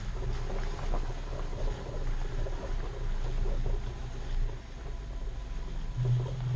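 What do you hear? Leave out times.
Off-road vehicle on mud-terrain tyres driving over a dirt trail: a steady low drone of engine and tyres, with wind buffeting the microphone.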